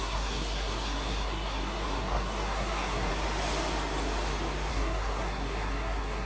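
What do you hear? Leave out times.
Ascaso Steel espresso machine's steam wand hissing steadily into milk in a stainless steel frothing pitcher, steaming and frothing the milk.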